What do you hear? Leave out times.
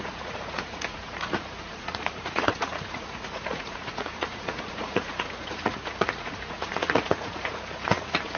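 Steady rain-like pattering: a dense, irregular crackle of drops or ticks over an even hiss, with no bird calls.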